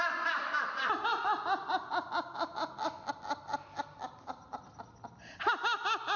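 Hearty open-mouthed human laughter in long rhythmic runs of "ha-ha-ha", about five pulses a second. A fresh, louder peal starts about five and a half seconds in.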